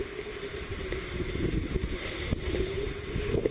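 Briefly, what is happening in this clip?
Wind buffeting an action camera's microphone during a downhill ski run, deep and uneven, over the steady scrape and hiss of skis sliding on packed snow.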